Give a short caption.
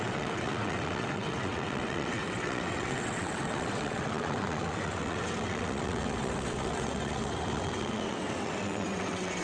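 Train of passenger coaches rolling past at close range, wheels running steadily over the rails.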